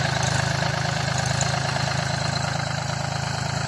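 Force OX25 compact tractor's diesel engine running steadily with a low, even throb as the tractor drives forward.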